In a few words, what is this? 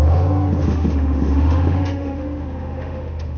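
jeep engine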